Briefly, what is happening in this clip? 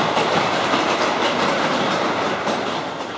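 Model train running round a layout's track: a steady rolling clatter of small wheels over the rails and rail joints, thick with fast clicks.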